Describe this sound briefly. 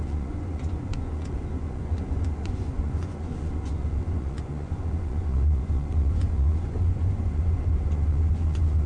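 Steady low road and tyre rumble inside the cabin of a Waymo Jaguar I-PACE electric SUV as it drives.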